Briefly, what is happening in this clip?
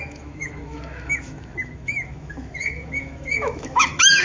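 A litter of young Labrador puppies whimpering and squeaking: many short, high-pitched cries overlapping one another.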